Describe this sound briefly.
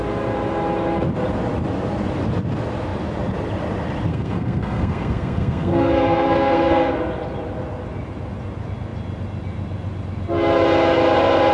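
CSX ES40DC locomotive's Nathan K5HL five-chime air horn blowing a chord in blasts as the train approaches a grade crossing.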